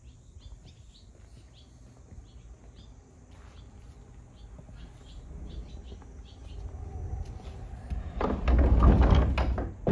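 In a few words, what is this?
sliding door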